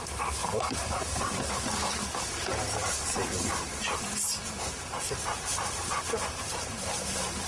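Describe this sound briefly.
A Labrador retriever panting after a retrieve, in short quick breaths, with a few scattered clicks.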